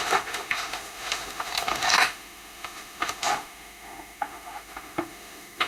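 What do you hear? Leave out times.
Irregular clicks and knocks from plugging in and handling the keyboard of a Commodore PC 10-SD.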